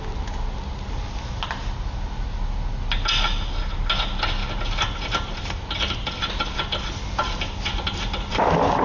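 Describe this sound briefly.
Light metallic clinks and ticks as wheel hardware is handled at the bare brake hub.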